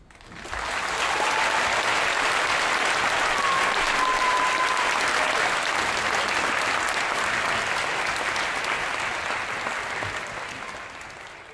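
A large audience applauding at the end of a concert band piece, with a couple of brief whistles. The clapping starts about half a second in and fades away near the end.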